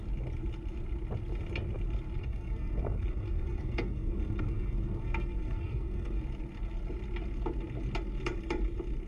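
Wind buffeting a bike-mounted action camera's microphone while riding a beach cruiser on asphalt, a steady low rumble with rolling tyre noise, broken by frequent sharp clicks and rattles from the bike over the road surface. It eases slightly near the end.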